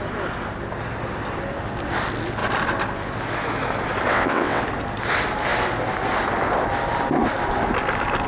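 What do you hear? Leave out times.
Snowboard sliding and scraping over packed snow on the move.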